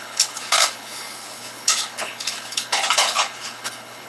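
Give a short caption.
Sharp plastic clicks and rattles from an LCD TV's circuit boards being handled and their cable connectors unplugged.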